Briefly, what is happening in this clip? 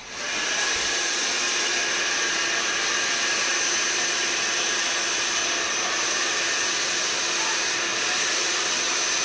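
Handheld hair dryer blowing hair dry.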